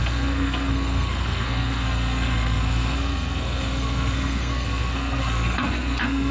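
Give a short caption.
Kobelco SK140 crawler excavator's diesel engine running under digging load. It makes a steady low drone, with an engine note that swells and eases as the arm and bucket work.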